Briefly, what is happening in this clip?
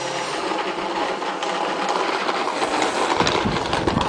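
Four brushless electric motors and propellers of a foam RC C-130 Hercules model.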